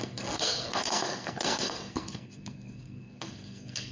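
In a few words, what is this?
clatter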